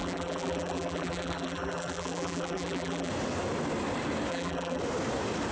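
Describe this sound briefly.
Freight train of enclosed autorack cars rolling past close by: steady wheel-on-rail noise with no letup.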